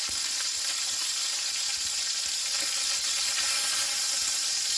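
Chicken drumsticks frying in hot oil in a cast-iron tagine, a steady sizzle as they brown.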